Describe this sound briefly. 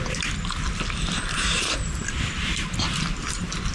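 Close-up chewing and eating sounds: irregular small crunches and wet clicks.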